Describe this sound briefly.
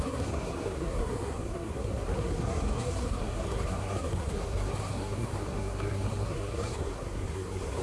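Motorcycle engine heard from a camera mounted on the bike: it runs at a low, steady speed.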